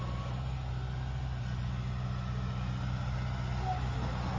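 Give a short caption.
Heavy diesel engine running steadily at an even speed.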